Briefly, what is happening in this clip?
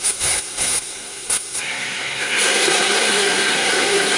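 Belt grinder running as steel is pressed against the edge of its belt to cut grooves into a knife blank. This comes in several stretches of grinding noise over a steady hum.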